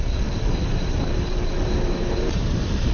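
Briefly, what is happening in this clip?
Wind rumbling over an action camera's microphone while riding a bicycle, a steady low buffeting.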